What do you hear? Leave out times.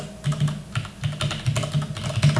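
Typing on a computer keyboard.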